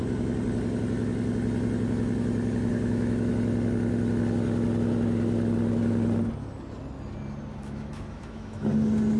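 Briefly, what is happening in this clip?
Caterpillar 3406E inline-six turbo diesel pulling a Peterbilt 379, heard from inside the cab.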